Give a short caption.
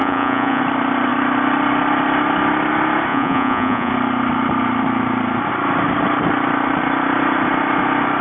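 Motorcycle engine running at low road speed, its note stepping up and down several times with throttle changes, over steady road and wind noise.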